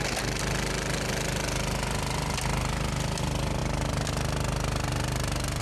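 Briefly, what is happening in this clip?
Toro Power Max 828 two-stage snowblower running under load.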